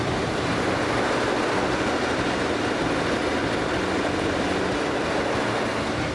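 A tugboat's large inline diesel engine running: a loud, steady mechanical din.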